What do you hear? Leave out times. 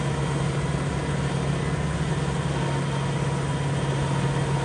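A rice combine harvester's engine running steadily, a loud even drone.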